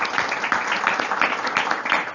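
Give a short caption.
Audience applauding.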